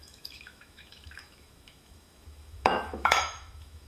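Lemon hydrosol poured from a stainless steel jug into a glass tumbler, a faint trickle and patter in the first second or so. About three seconds in come two sharp glass clinks, a fraction of a second apart, each leaving a brief ring.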